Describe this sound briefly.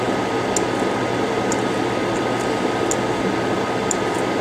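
Steady whir of an electric fan or blower with a thin constant tone, and faint irregular ticks of a tool scraping black coating off a small circuit board part.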